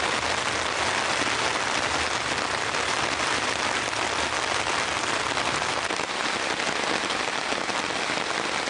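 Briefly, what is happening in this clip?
Heavy rain falling steadily, a dense, even patter of countless drops with no let-up.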